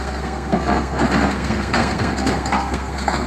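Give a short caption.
Crawler excavator's diesel engine running steadily as the machine crawls down a lowboy trailer's ramps.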